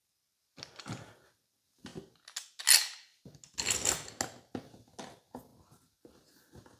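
Clamps being handled and set on a slab-flattening jig: an irregular string of knocks, clicks and scrapes of metal and wood, starting about half a second in and loudest in the middle.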